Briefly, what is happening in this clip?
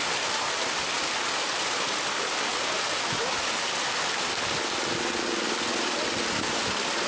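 Small waterfall splashing steadily into a fish pond, a constant hiss of falling water.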